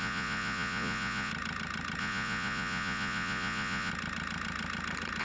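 OMC-3 Froment twin-coil electromagnetic model engine running steadily, its flywheel contacts switching the coils with a rapid, even ticking; it is running well, its contacts no longer catching on the coils. A couple of louder clicks near the end.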